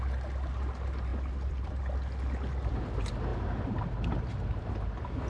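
Steady low wind rumble on the microphone with a hiss of moving water. Hands reach into a shallow rock pool and grab an octopus, with a few short splashes and water sloshing about three to four seconds in.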